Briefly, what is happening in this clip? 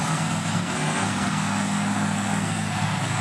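Suzuki Samurai's engine running steadily under load as the small 4x4 tows a stuck pickup by a strap.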